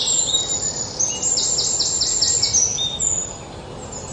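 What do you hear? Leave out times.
Songbirds chirping: rapid trills of short high notes from several birds overlapping.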